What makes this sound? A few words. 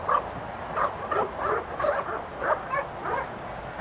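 dog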